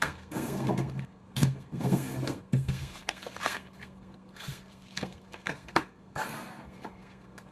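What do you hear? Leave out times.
Handling of a padded paper mailer and a metal lapel pin on a wooden desk.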